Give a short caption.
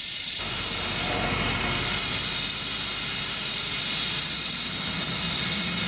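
Steam locomotive hauling a loaded coal train, its cylinders giving off a loud, steady hiss of steam.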